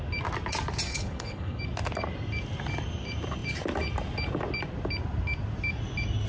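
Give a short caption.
Plastic clicks and knocks of a drone remote controller being handled and lifted out of its zippered case.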